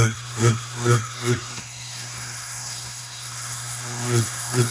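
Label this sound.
tattoo machine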